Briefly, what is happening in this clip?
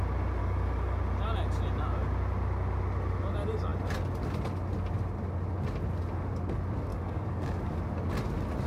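Inside a big truck's cab at highway speed: a steady low engine drone with road and tyre noise.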